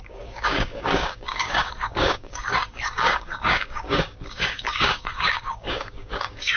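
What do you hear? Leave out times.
Pieces of colored ice being bitten and chewed close to a clip-on microphone: a continuous run of sharp, crisp crunches and cracks.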